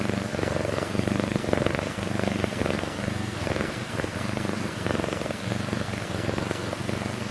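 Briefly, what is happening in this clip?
Persian chinchilla cat purring softly while drowsing, a low purr that swells and eases in a steady rhythm with its breathing.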